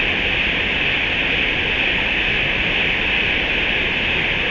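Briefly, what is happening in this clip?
Steady ambience by a creek.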